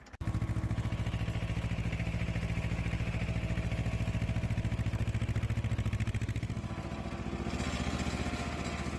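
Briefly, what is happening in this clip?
Ursus C-330M tractor's two-cylinder diesel engine running steadily under load, pulling a cultivator through the soil, heard from the driver's seat.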